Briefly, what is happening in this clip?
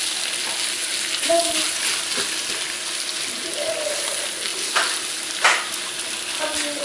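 Beef with minced garlic and ginger sizzling in a wok over high heat, stirred with a silicone spatula.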